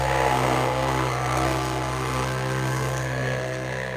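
Off-road mud racer's engine running hard at a nearly steady pitch, slowly growing fainter.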